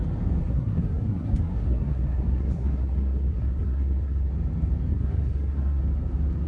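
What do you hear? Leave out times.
Airbus A320 takeoff roll heard from inside the cabin: its IAE V2500 turbofans at takeoff thrust under a loud, steady low rumble from the wheels on the runway.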